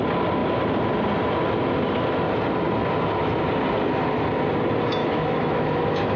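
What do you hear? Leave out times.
Hopper concrete batching plant running: a loud, steady mechanical din from its motors and aggregate-handling gear.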